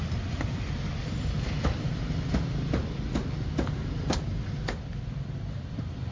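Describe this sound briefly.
Chopping on a cutting board.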